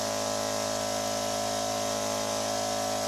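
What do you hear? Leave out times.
Magtopressor KW215 linear electric-drive air compressor running, a steady buzzing hum with many overtones as it pumps air into its 5-liter tank.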